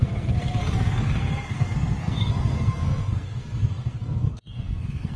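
A heavy engine running with a low, steady rumble and a faint rising whine over the first few seconds, amid street noise. The sound breaks off for an instant near the end.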